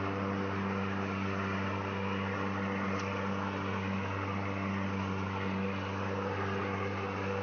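Falcon electric rotary lawn mower running as it is pushed over the lawn cutting grass: its electric motor and spinning blade give a steady, even hum.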